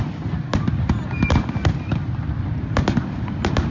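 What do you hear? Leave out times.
Fireworks display: aerial shells bursting one after another in a quick, irregular string of bangs and crackles.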